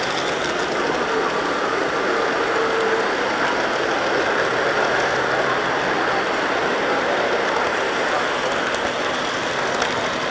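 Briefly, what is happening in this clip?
Steady rolling noise of an HO scale model train running along its track, heard from a camera riding on the train, with a few faint clicks along the way.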